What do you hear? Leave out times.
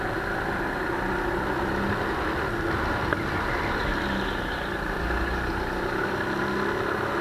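Sodi GT5R kart's 200 cc Honda single-cylinder four-stroke engine running at speed under the seat, heard from onboard. Its note rises and falls slightly through the corners.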